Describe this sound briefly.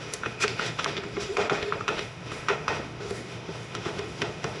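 Irregular clicks, taps and light knocks of plastic trimmer-head parts, metal washers and hand tools being picked up, fitted and set down on a workbench.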